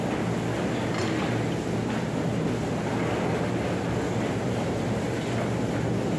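Automatic tunnel car wash machinery running: a steady low hum under an even mechanical rush, with a few faint knocks.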